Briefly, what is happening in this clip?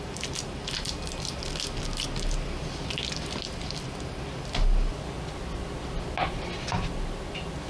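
Hands working a coil of oiled dough and pressing it flat on a wooden cutting board: soft squishes with scattered light clicks and taps, over a steady low hum.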